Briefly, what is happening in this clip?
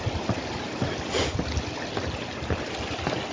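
Wind buffeting a phone microphone outdoors.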